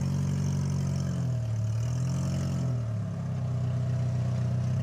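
Rock-crawling buggy's engine working under load on a steep rock climb, its revs rising and falling twice, then settling lower and steady.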